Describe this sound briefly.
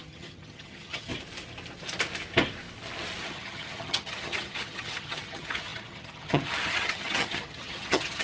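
Plastic wrap crinkling and rustling as it is pulled off and handled, with several sharp knocks along the way.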